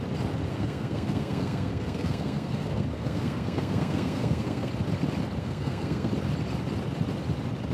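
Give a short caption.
Wind rushing over the microphone of a Honda Forza 125 scooter riding at road speed, with the scooter's single-cylinder engine running steadily underneath.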